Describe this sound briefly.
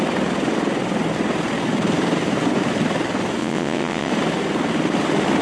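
MV-22B Osprey tiltrotors running on a ship's flight deck with their proprotors turning: a loud, steady din of turboshaft engines and rotor wash.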